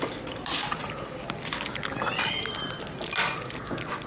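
Scattered light clicks and taps of a plastic bed switch and its wires being handled, with the loudest click a little after three seconds in. A brief faint high-pitched tone sounds a little past halfway.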